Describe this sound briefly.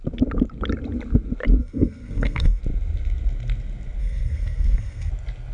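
Seawater splashing and sloshing around an underwater camera's housing as it goes in at the surface.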